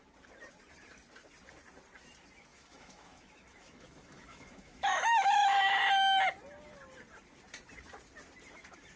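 Cochin rooster crowing once about halfway through, a call of about a second and a half: a few short opening notes, then one long held note.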